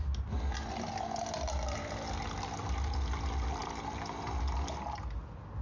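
Small electric water-jug pump faucet running: its motor hums steadily as water pours into a plastic cup for about four and a half seconds, then it cuts off.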